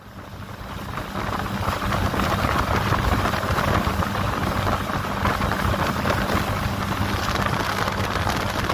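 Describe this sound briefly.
Small motorboat's outboard engine running at speed, a steady low hum under a loud rushing of water and wind.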